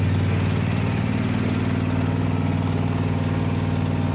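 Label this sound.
lawn mower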